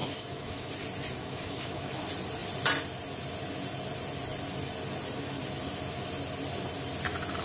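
Chopped vegetables sizzling steadily in hot oil in a metal kadhai, with a single sharp knock of the steel slotted spoon against the pan about three seconds in.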